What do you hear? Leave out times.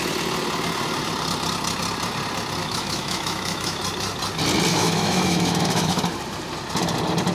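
JCB 3DX backhoe loader's diesel engine running steadily as it works a sand pile and carries a loaded front bucket.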